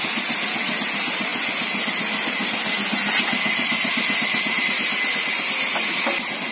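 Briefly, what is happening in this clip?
A large 24-inch band saw running and ripping a thick wooden slab: a steady loud mechanical whir with a hiss from the blade cutting through the timber. The hiss swells and eases several times as the slab is pushed through.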